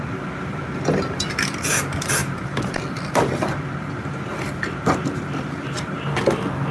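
Paper stencil masks being lifted off a spray-painted board: a few short rustles of paper, then two sharp clicks about three seconds in, and some lighter ticks and rustles after.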